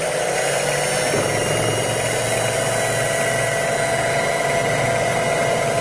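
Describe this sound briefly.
Mini mill spindle running with a steady mechanical whine as a center drill cuts into a metal rod.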